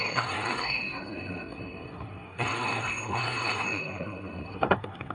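Desk telephone ringing: two double rings of a steady, high bell tone. A couple of sharp clicks near the end as the handset is picked up.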